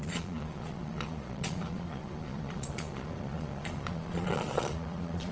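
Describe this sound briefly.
Close-up sounds of a person eating cold kimchi noodle soup: wet chewing with scattered small clicks and a few longer noodle slurps. A steady low hum runs underneath.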